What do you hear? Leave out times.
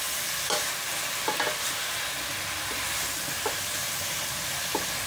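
Halved mushrooms sizzling as they sauté in a stainless steel pot, stirred with a wooden spatula that knocks against the pot now and then in sharp clicks.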